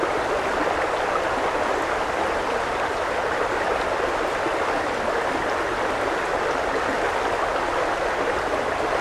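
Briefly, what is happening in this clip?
A creek's water flowing steadily: an even, unbroken rush that does not change.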